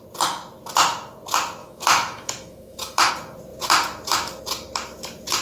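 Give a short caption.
Kitchen knife slicing a raw potato on a wooden cutting board, making thin cuts close together.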